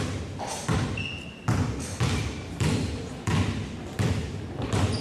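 Basketball being dribbled on a hardwood gym floor: a steady series of bounces, roughly one every two-thirds of a second, each ringing on in the gym's echo.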